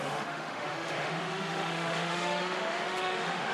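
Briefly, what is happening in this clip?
Several banger-racing cars' engines running and revving at once, their pitches rising and falling against each other, over tyre noise on the track.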